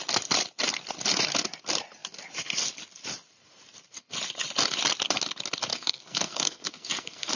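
A thin plastic bag crinkling and rustling as cornflakes are shaken out of it into a glass bowl: a dense run of crackles with a short pause about three seconds in.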